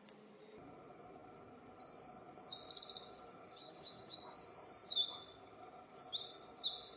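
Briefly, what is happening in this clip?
Eurasian wren singing.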